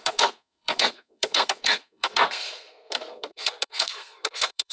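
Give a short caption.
Small neodymium magnetic balls clicking and snapping together as strips of them are set down and pressed onto a slab of balls. The clicks come in quick clusters of sharp ticks, with a short rattle now and then and completely silent gaps between.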